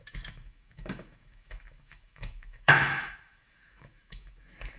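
Apricot puree tipped from a glass container into a stainless steel saucepan with a whisk in it, with scattered soft knocks and clinks of glass and metal. One sharper knock with a brief ring comes about three seconds in.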